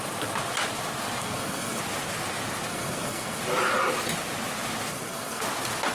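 A few sharp knocks and clicks as power-amplifier boards on their heatsinks are set down and moved inside a plywood amplifier case, the loudest about half a second in and near the end, over a steady hiss.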